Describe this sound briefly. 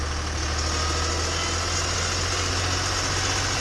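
Fendt 200-series tractor's diesel engine running steadily under way, heard from inside the cab.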